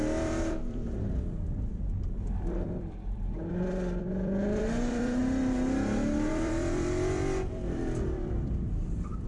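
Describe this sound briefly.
A Ford Mustang GT's 5.0 V8 with long-tube headers, an X-pipe and Borla ATAK mufflers, heard from inside the cabin, pulling hard again and again. The engine note rises on each run up the revs and is broken off by short lifts of the throttle between them.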